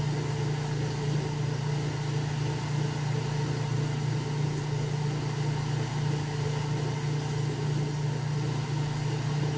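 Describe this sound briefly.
GE Spacemaker portable washer (model WWP2050SAXWH) pumping out its wash water, with a steady motor-and-pump hum and the rush of draining water.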